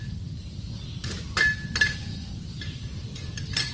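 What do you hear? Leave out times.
A machete chopping at a bamboo stalk.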